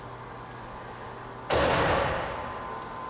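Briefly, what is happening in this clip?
Workshop background with a faint steady hum.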